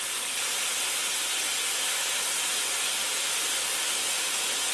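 Pressure cooker of rice venting steam through its valve in a loud, steady hiss. The pressure is being let out quickly instead of waiting for the steam to die down on its own.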